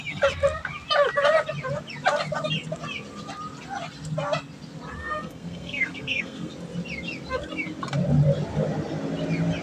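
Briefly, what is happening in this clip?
A small flock of bantam chickens clucking, with many short calls overlapping one another.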